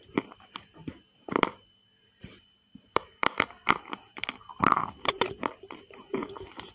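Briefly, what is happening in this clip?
Close-miked eating of chicken biryani: crunching and wet chewing in irregular bursts with sharp mouth clicks.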